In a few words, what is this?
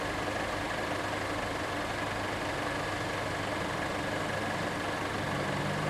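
mechanical hum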